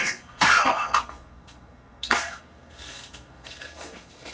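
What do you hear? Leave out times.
A man coughing hard while eating spicy braised monkfish.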